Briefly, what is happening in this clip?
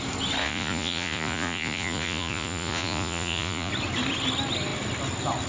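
Chickens clucking and calling, with many short chirps scattered throughout, over a continuous thin high-pitched tone.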